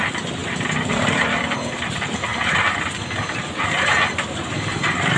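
Portable drum concrete mixer running steadily, its engine hum growing stronger about four and a half seconds in.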